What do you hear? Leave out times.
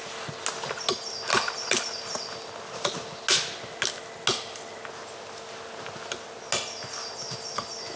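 Dry twigs being snapped off a spruce trunk by hand.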